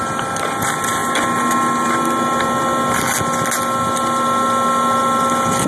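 Plastic lollipop wrapper crinkling in a short burst about three seconds in, over a steady electrical hum with a few faint high whining tones.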